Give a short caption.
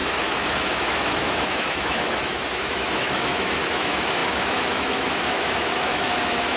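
Steady rushing hiss of the air-conditioning in the lower deck of an Alexander Dennis Enviro 400 double-decker bus.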